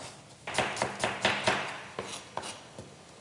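Chef's knife slicing a bulb onion into half-rings on a wooden cutting board: a run of crisp, uneven cuts, each stroke knocking on the board, about two a second, with the strongest stroke near the end.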